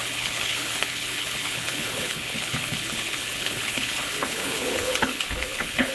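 Diced onions sizzling steadily in oil in a hot skillet, stirred with a spatula that scrapes the pan a few times near the end.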